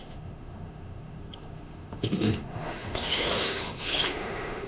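Handling noise of small diecast toy trucks: a couple of light clicks about two seconds in, then some three seconds of rubbing and scraping as one model is set down among the others and the next is picked up.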